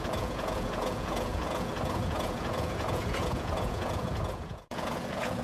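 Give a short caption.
Heavy diesel engine of earthmoving machinery running steadily with a fast mechanical clatter.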